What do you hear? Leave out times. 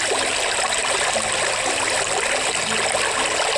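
Steady flowing-water sound, like a stream or trickle.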